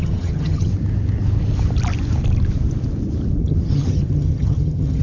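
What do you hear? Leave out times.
Wind buffeting the microphone in a steady low rumble, with moving river water.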